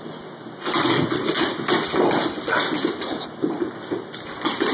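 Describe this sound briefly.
Cavalier King Charles Spaniels scuffling in play, their claws clicking and scrabbling on a hardwood and tile floor.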